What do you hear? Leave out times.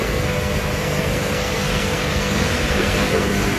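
Electric water pump running with a steady hum over an even rush of water, plausibly drawing water out of the goldfish tank during a 10% water change.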